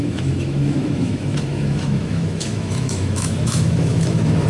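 Close-miked chewing and lip-smacking of a mouthful of rice and fish sambal eaten by hand: a string of sharp, wet mouth clicks, thickest in the second half, over a steady low hum.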